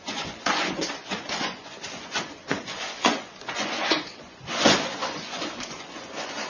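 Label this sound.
cardboard box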